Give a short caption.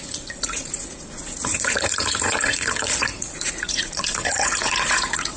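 Sea moss drink trickling and dripping from a wrung dish towel into a plastic jug, the flow coming in uneven surges as the cloth is squeezed.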